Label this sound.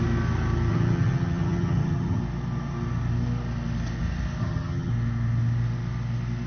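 riding mower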